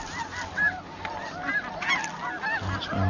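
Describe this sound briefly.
A chorus of snow geese calling: many short, high, overlapping honks.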